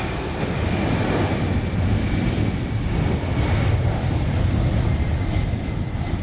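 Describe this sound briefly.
Boeing 767-300ER's twin jet engines at takeoff thrust during the takeoff roll: a loud, steady rumble with a high fan whine that slowly falls in pitch as the jet passes.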